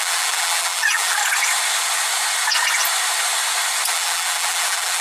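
Damp makeup sponge dabbed against the skin of the face in a few short, soft bursts, with one sharp little click near the end, over a steady background hiss.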